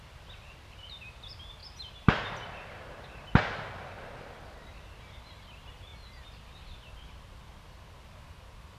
aleja Spacerowa, Siemianowice Śląskie, Polska - shooting range
close to the shooting range
(Sony PCM D50 DPA4060)